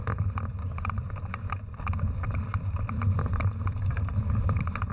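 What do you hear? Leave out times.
Mountain bike riding over a rough dirt trail, heard through a handlebar-mounted camera: a steady low rumble of tyre and frame vibration with constant rattling clicks, and some wind on the microphone.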